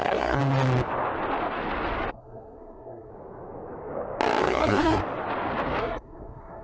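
F-35 fighter jet passing low. Its rumble grows, and twice it breaks into a loud, sudden burst of noise lasting a second or two that cuts off abruptly.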